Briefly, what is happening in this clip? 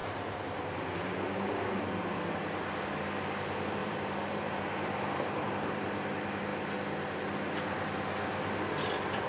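Kiesel KMC 600 demolition excavator's Isuzu six-cylinder diesel running steadily under hydraulic load as the boom moves.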